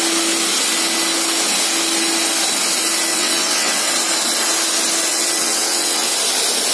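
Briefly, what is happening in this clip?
Corded walk-behind auto scrubber dryer running steadily: the suction motor's even rushing noise with a steady motor hum, as the brush deck scrubs and the squeegee vacuums a polished stone floor.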